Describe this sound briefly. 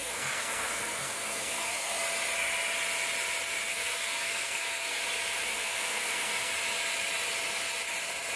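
Upright vacuum cleaner running steadily, its hose wand drawn along the carpet edge to suck up cat litter and pet dander, with a steady whine over the rush of air.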